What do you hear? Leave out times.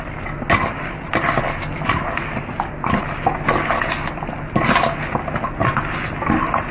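A hand squeezing and mixing mashed boiled potato with chopped onion, chilli and spices in a stainless-steel bowl.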